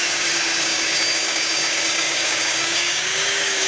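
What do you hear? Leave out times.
Festool TS55 plunge tracksaw cutting solid cherry along its guide rail, levelling the top of a bench base. The motor's pitch sags and recovers under load through the cut.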